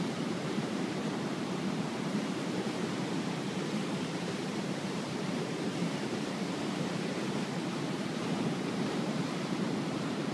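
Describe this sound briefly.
River in flood pouring over a weir.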